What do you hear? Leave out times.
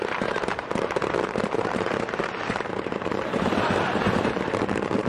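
A whole firework display going off at once.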